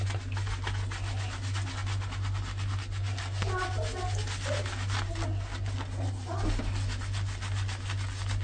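Fingers scrubbing a thick shampoo lather through a child's wet hair: a continuous run of quick, soft, wet rubbing strokes over a low steady hum.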